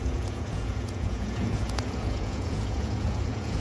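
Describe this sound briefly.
Coconut-milk fish gravy bubbling at a steady simmer in a frying pan, with a few small pops. It is still boiling as it cooks down toward a thick gravy.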